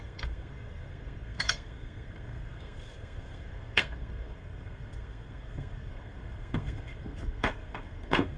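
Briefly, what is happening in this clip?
A steel wrench clinking and tapping against the axle nut and steel fork of an electric-scooter hub-motor wheel as the nut is tightened. About ten sharp metallic clicks come at uneven intervals, over a low steady hum.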